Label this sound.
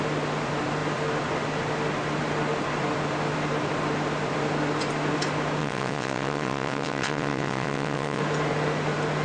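machine hum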